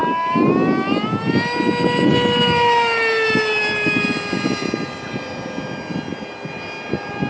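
High-revving Turnigy 2836-3700kV brushless motor and propeller of a Skyfun RC jet flying at full speed, giving a jet-like whine. The whine rises in pitch for the first couple of seconds, then falls steadily as the plane passes. It fades a few seconds in and comes back near the end.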